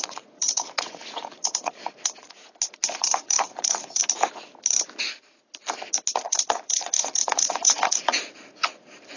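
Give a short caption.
Ratchet wrench clicking in rapid, irregular runs as it is worked back and forth on the forcing screw of a pulley puller, pressing a pressed-on pulley off a power steering pump shaft.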